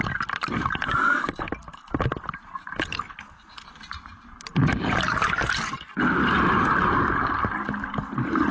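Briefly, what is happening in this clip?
Scuba diver breathing through an open-circuit regulator underwater. Hissing inhalations alternate with gurgling rushes of exhaled bubbles in a slow, repeating breathing cycle.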